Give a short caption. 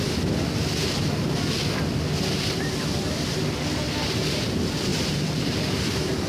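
A moving boat's wake churning and rushing along the hull, with wind buffeting the microphone and a steady low engine hum underneath.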